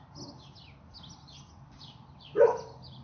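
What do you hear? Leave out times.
A dog barking in repeated runs of short barks, with a pause between them. Two sharp pops from small fireworks.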